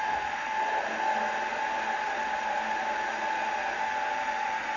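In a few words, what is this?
drill press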